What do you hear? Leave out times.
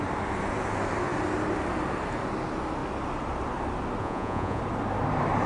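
Road traffic.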